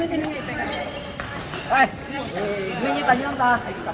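Several people talking and chatting in a large indoor hall, with a loud call of "hei" about two seconds in.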